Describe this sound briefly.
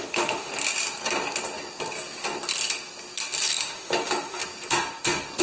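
Socket ratchet working the square 3/8-inch plug on a snowblower auger gearbox.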